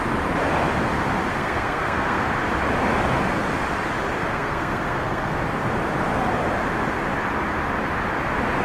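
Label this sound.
wind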